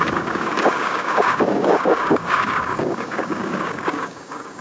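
Airbus A350-941's Rolls-Royce Trent XWB jet engines during the landing roll: a loud, rushing noise full of crackles, easing about four seconds in, mixed with wind buffeting the microphone.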